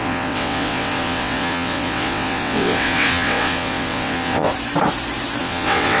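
Pot of water with onion and whole spices heating on the stove, a steady low hum with faint water sound. In the second half come five sharp knocks, two and then three quicker ones, the first the loudest.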